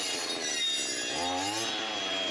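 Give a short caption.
Gas weed eater fitted with a saw blade, its engine revving up and down over and over as the blade cuts into privet and wisteria.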